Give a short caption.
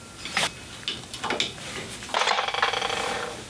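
Light metallic clinks and a short rattling scrape of a hand tool against the rear brake hub and parking brake shoe hardware. There are a few separate taps.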